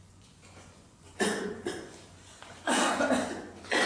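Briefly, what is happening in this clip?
A man coughing.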